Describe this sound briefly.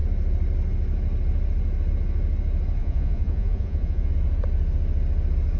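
Chevrolet Camaro engine idling, a steady low rumble heard from inside the cabin.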